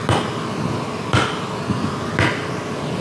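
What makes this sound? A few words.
marker tapping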